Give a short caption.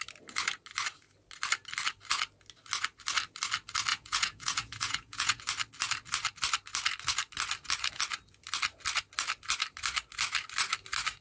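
Handheld mini stapler-style sewing machine squeezed again and again to stitch fabric.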